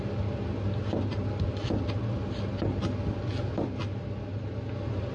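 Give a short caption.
Chinese cleaver slicing carrots into sticks on a cutting board.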